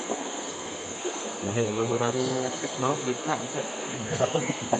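Steady high-pitched drone of forest insects, with a few short rising chirps over it and people's voices murmuring briefly about one and a half seconds in.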